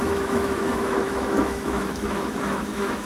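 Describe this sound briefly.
Stick blender running steadily in thick hot-process soap batter in a plastic container, its motor giving a constant hum. The blending churns the soap to speed up its saponification reaction.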